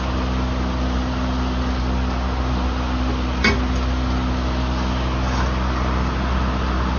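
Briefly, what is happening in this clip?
A few scattered metallic clicks and knocks as a turbocharger's compressor housing is worked loose by hand.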